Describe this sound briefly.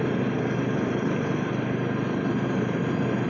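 Royal Enfield Classic 350's single-cylinder engine running steadily at riding speed, picked up by a microphone inside the helmet, with wind rushing over it.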